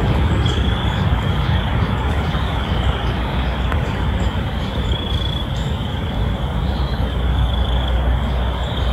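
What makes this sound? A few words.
cricket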